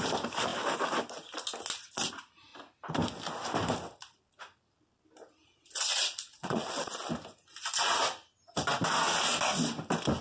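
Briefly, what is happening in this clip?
Packing tape pulled off its roll in several long screeching stretches and pressed onto a cardboard box, with hands rubbing over the box between pulls.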